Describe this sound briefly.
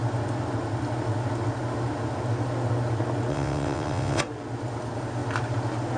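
A steady low mechanical hum.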